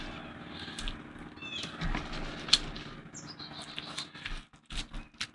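Gloved hands smearing and pressing papaya puree onto a raw steak on a plastic cutting board: soft wet squishing with scattered small clicks and taps over a steady low hum. A short high chirping call comes about one and a half seconds in.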